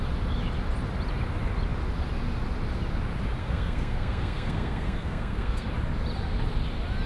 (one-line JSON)
{"title": "士校大池, Zhongli Dist., Taoyuan City - Big pool", "date": "2017-11-29 08:46:00", "description": "in the Big pool, Traffic sound, Birds singing, Binaural recordings, Sony PCM D100+ Soundman OKM II", "latitude": "24.94", "longitude": "121.26", "altitude": "163", "timezone": "Asia/Taipei"}